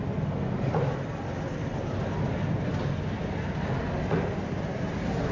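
A large knife chopping into a whole skipjack tuna on a wooden block, a few separate sharp chops, over a steady low mechanical rumble.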